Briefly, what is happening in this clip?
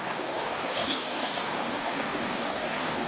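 Steady rush of running water.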